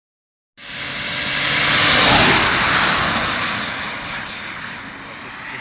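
Two cars running flat out in a drag race, their engines loud as they pass close by. The sound cuts in just under a second in, is loudest a little after two seconds, then fades away down the strip.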